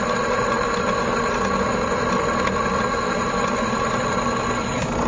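Drill press running steadily, its freshly sharpened twist bit cutting into square steel tubing.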